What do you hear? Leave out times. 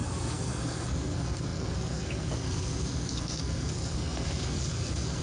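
Breaded curry buns deep-frying in a commercial fryer: the oil sizzles and crackles steadily with scattered tiny pops.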